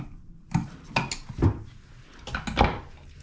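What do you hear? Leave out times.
Irregular clicks, snips and knocks of hand tools: wire cutters snipping the house wiring short in the outlet boxes, and tools and parts clattering as they are handled and set down.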